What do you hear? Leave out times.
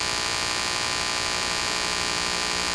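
Steady electrical mains hum with a faint hiss: many steady tones stacked from low up to a thin high whine, with no change and no game sounds.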